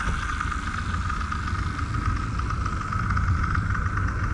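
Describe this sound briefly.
00 gauge model train running through the layout.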